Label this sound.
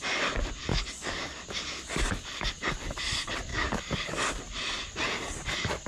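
footsteps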